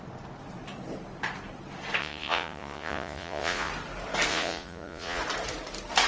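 Irregular knocks, clicks and scuffs, about a dozen, the sharpest one near the end, over a steady low hum.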